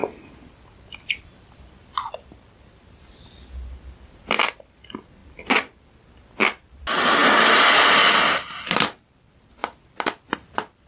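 Close-miked mouth sounds of eating: a string of short, sharp clicks and pops. About six and a half seconds in there is a loud, harsh hiss that lasts about a second and a half.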